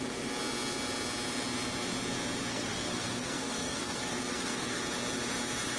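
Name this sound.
welding arc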